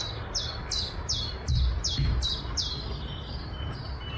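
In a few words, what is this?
bird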